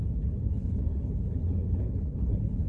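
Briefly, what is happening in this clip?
Steady low rumble of a moving passenger train heard from inside the carriage.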